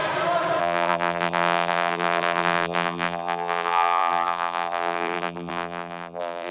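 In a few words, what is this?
shouting voices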